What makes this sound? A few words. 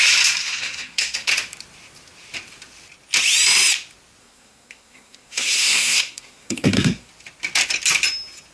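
cordless drill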